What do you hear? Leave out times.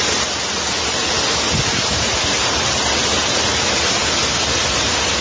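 Torrential typhoon rain falling in a steady rush.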